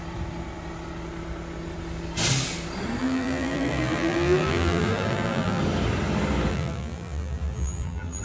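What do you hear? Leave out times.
Mack LEU garbage truck's diesel engine running.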